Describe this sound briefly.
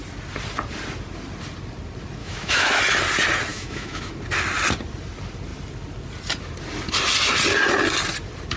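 A sheet of paper being lifted off a tray of shaving cream and the foam scraped off its surface: three short, scraping swishes of paper, with a couple of small clicks between them.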